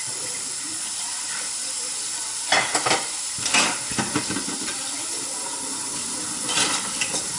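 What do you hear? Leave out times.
Kitchen faucet running steadily into a sink while dishes are washed by hand, with scattered clinks and knocks of plates, pans, glasses and mugs being handled, in small clusters.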